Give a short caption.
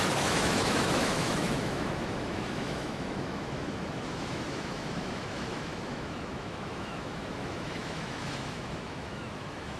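Sea waves breaking on rocks.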